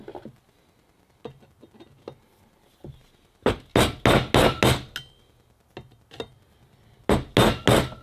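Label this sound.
hammer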